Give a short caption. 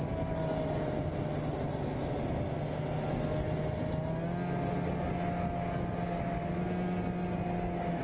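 Arctic Cat Jag 440 snowmobile's two-stroke engine running under way.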